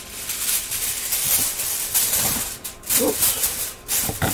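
Aluminium foil crinkling and rustling as a sheet is pulled off the roll and handled, with sharp crackles.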